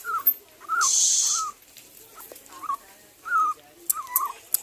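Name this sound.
puppy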